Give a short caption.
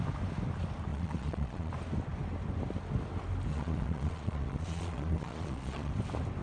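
Wind buffeting the microphone over water rushing and splashing along a small inflatable boat's hull, with the boat's engine running steadily underneath, its hum shifting slightly in pitch a few times.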